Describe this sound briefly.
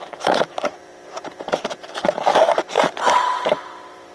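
Irregular knocks and clatter from handling the camera and a compression tester's hose.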